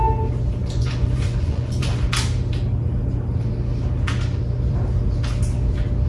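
Room tone: a steady low hum with a faint steady tone above it, and a few faint scattered clicks and rustles.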